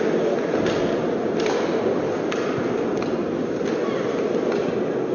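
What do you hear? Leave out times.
Ice hockey play: skate blades scraping and carving on the ice, with sharp clacks of sticks on the puck and against each other over a steady arena din.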